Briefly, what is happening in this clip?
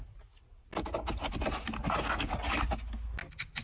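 Clicks and rattles of plastic car-interior trim being handled and fitted.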